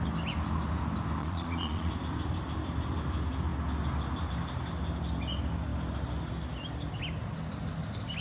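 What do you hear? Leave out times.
Insects droning steadily at a high pitch.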